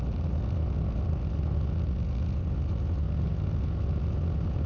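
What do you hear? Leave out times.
Tractor engine running steadily with a low, even hum, heard close up from a camera mounted on the tractor as it plows snow.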